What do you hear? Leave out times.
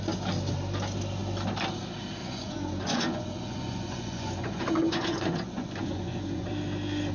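JCB 3DX backhoe loader's diesel engine running steadily under digging load, its hydraulics working the backhoe arm. The steel bucket scrapes and clanks against stony soil, with several sharp knocks.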